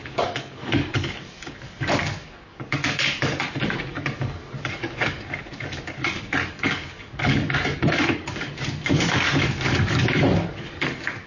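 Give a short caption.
Hands pulling wiring loose from a box fan's plastic housing: scattered clicks, knocks and rustling of plastic and wire, in irregular spells with short pauses.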